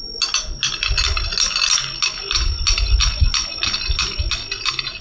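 A stirring rod clinking against the inside of a glass beaker of water, a quick, steady run of light clicks, about four or five a second, starting about half a second in: crystals being stirred to dissolve.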